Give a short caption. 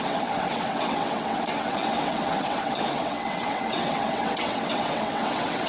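Automatic wire mesh welding machine running.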